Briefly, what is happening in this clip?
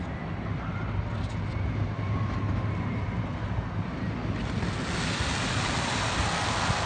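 Fireworks display heard from a distance: a steady low rumble with a few faint pops.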